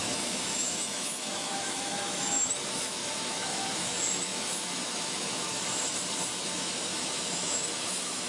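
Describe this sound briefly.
Steady industrial machinery noise in a large machine shop.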